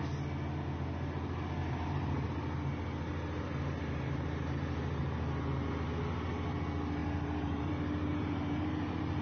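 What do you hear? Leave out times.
Volvo tractor unit's diesel engine running steadily while pulling a giant excavator on a lowboy trailer, a load heavy enough to lift the truck's front wheels.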